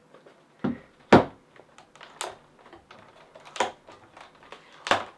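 About six sharp hard-plastic knocks and clicks, the loudest about a second in. They come as the GoPro Karma controller is set down on the table and the drone's arms are folded in.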